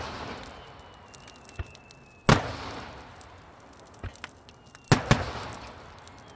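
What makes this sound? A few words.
fireworks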